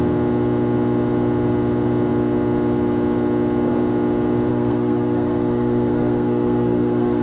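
Steady electrical mains hum from the stereo system through the speakers, while the turntable spins with the stylus not yet on the record.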